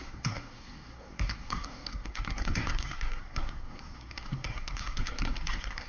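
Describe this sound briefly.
Typing on a computer keyboard: quick, irregular runs of key clicks with short pauses between them.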